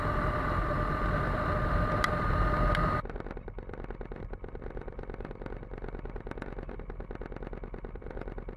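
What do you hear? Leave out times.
Go-kart engines running, several engine notes rising and falling in pitch, with a few sharp clicks.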